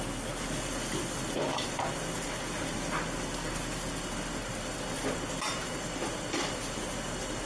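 Water bubbling at a boil in a stainless-steel pot, with a metal spoon knocking against the pot about five times as okra is tipped in; the two loudest knocks come close together about one and a half seconds in.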